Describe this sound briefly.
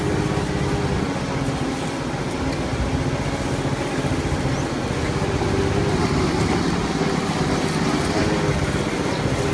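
An engine running steadily, a continuous low hum with no clear change in speed.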